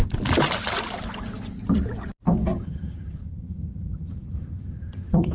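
A short splash as a released black drum drops back into the water, followed after a break by a steady low background rumble on the water.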